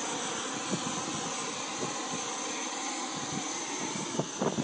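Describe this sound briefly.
Wren MW44 kero-start model turboshaft turbine in a Synergy N9 RC helicopter, running at idle with a steady high whine.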